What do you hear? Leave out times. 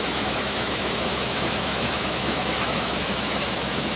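Tractor-driven corn sheller running steadily under load, a dense rushing hiss of the threshing drum and blower with a low steady engine hum beneath, as maize cobs are fed through.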